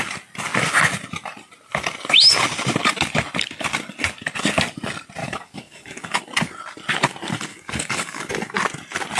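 Pack horses' hooves knocking irregularly on the stones of a rocky trail as they step along. A short rising whistle sounds about two and a half seconds in.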